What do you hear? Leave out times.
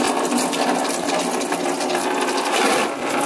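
Radiator drain valve being turned by hand with faint clicks.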